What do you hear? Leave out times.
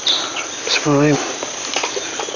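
Steady high-pitched drone of forest insects.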